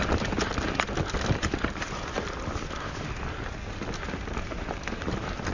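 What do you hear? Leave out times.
Mountain bike riding downhill on a rocky forest trail: tyres rolling over dirt, roots and stones, with the chain and frame rattling in irregular knocks over a low rumble.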